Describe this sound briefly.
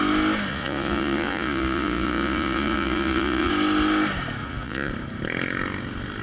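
Honda ATV engine running quietly with a rapid ticking.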